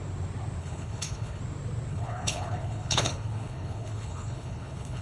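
A few small sharp clicks and snaps: one about a second in, another near the middle and a short cluster just after, over a faint steady low hum. They come from leafy green stems being snapped and stripped by hand.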